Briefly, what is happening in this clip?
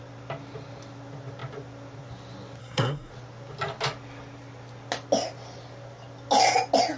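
Small metal screws and a small Allen wrench being handled while fitting a CPU waterblock's mounting bracket: a few short clicks and knocks over a steady low hum.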